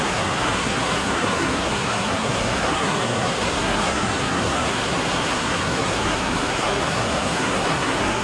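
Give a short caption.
Steady rushing of turbulent whitewater churning below a weir outflow, an even, unbroken wash of water noise.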